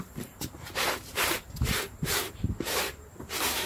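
A hard plastic carrying case being pulled out of a cardboard box: a string of short scraping and rustling sounds of plastic against cardboard.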